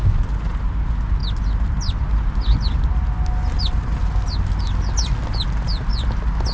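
A flock of house sparrows chirping: many short, quick, falling chirps from about a second in, over a steady low rumble.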